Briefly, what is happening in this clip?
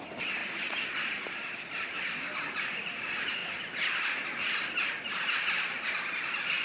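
A large flock of birds calling overhead, many short calls overlapping in a continuous clamour.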